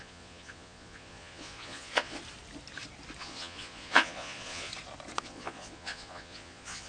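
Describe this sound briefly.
Hands digging in wet mud: a low squelching with a few sharp wet pops and sucks as the mud is pulled apart.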